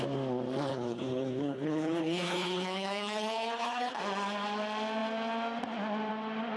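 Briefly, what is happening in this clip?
Ligier JS49 sports-prototype race car's engine at racing pace.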